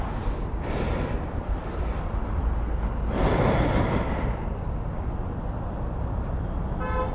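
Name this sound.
traffic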